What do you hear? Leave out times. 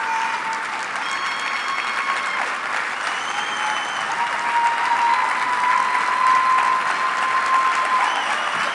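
Large audience applauding steadily.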